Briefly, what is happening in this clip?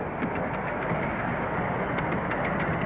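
Miniature railway train running on its track: a steady noise with a few faint light clicks.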